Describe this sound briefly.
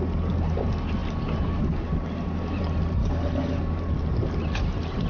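Boat's motor running with a steady low hum, with wind and water against the hull.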